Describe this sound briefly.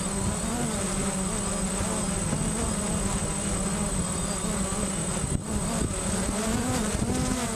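Quadcopter drone's propellers and motors buzzing, heard up close from the camera mounted on it, with a steady high whine on top.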